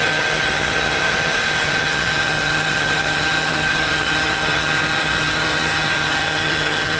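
Portable fire pump engine running steadily at high revs under load, pumping water through the hoses to two nozzle jets.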